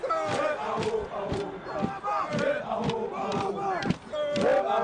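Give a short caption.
A group of Zulu men chanting and shouting war cries together, many voices overlapping.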